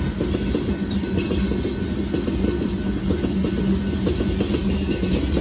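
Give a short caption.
Loaded limestone hopper cars of a freight train rolling steadily past at close range: a continuous rumble of steel wheels on rail, with clicking as the wheels cross rail joints.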